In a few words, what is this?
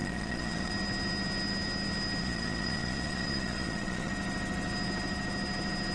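helicopter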